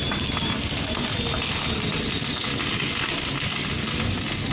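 Hot oil sizzling in a frying pan with pieces of fish frying in a shallow layer of oil: a steady hiss with frequent small crackles and spits.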